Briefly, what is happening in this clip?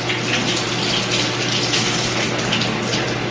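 Kitchen tap running steadily into a sink, a constant rushing with a steady low hum underneath and a few faint clinks.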